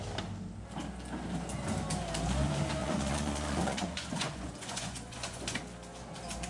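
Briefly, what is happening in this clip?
Caterpillar skid steer's diesel engine running and rising and falling with load, with a wavering whine, as its bucket pushes through a pile of storm-felled tree branches. Wood cracks and snaps many times throughout.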